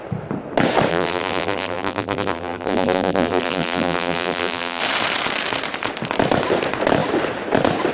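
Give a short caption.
Consumer fireworks cake firing a rapid volley of shots that burst overhead, one after another.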